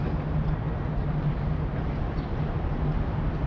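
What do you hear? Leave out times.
Steady outdoor city background noise with a constant low hum.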